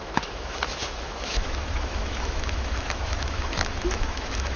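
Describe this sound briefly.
A camouflage tarp and its guyline being handled and tensioned.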